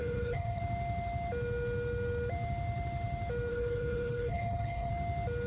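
Railway level-crossing warning alarm sounding a two-tone hi-lo signal, switching pitch about once a second, over a steady low rumble.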